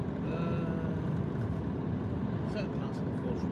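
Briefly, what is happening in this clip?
Steady road and engine noise heard from inside a moving car's cabin.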